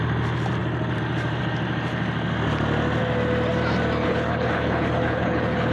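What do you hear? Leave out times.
John Deere 5050D tractor's three-cylinder diesel engine running under load while it drives a rotary tiller through crop stubble.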